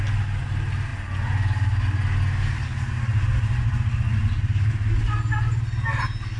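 A steady low motor rumble, with a faint even hiss above it.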